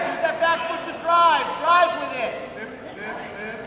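Raised voices shouting unclear calls across a gym during a wrestling bout, the kind of coaching and cheering yelled from the mat side and stands; the loudest calls come about one and a half and two seconds in.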